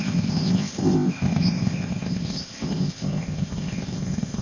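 Leopard growling in a low, rasping, pulsed growl in several long stretches with brief breaks for breath, the sound of a courting or dominance encounter between a male and a female.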